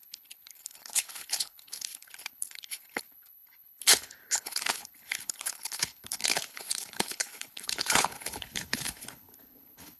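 A Pokémon TCG booster pack's foil wrapper crinkling as it is handled, then torn open with loud, sharp crackling for about five seconds from near the middle, ending in quieter rustling as the cards are slid out.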